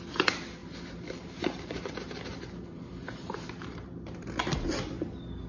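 Flour being poured from a paper flour bag into a glass measuring cup: rustling of the paper bag and a few light, scattered clicks and knocks, most of them about four seconds in.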